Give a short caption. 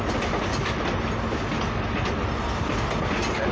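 A High Speed Train's Mark 3 coaches rolling slowly through the station, their wheels clicking irregularly over rail joints and pointwork above a steady low drone.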